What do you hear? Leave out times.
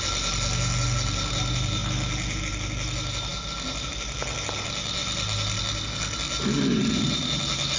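Metal chak-pur funnels being rasped with a metal rod to trickle coloured sand onto a sand mandala.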